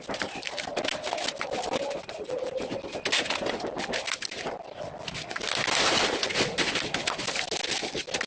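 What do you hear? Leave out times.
Scattered knocks and clatter of an aluminium stepladder being handled and set up.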